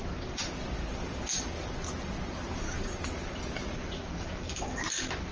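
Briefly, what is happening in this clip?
Small plastic cap of a vitamin E oil bottle being worked open by hand: scattered small clicks and taps.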